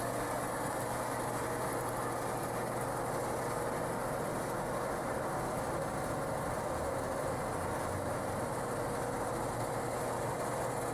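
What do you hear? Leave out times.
Horizontal band saw running with a steady hum.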